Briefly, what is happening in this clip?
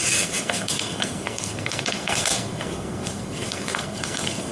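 A 25 cm square of origami paper handled and folded by hand: crinkling and rustling, with sharp crackles as creases are pressed in and the sheet is opened out. The crackles come thick and fast for most of the stretch.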